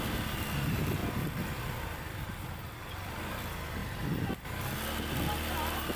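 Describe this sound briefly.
Motorcycle engine running at low speed through a busy street market.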